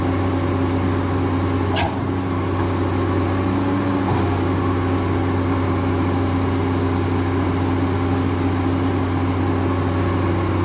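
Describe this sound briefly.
Komatsu PC210LC hydraulic excavator's six-cylinder diesel engine running steadily while digging.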